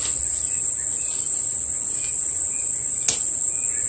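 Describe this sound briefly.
An insect's continuous high-pitched trill, held on one steady tone, with a few faint clicks.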